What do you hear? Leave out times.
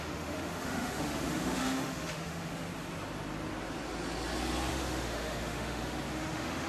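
Road traffic going by: a steady rumble of engines and tyres that swells and fades as several vehicles pass one after another.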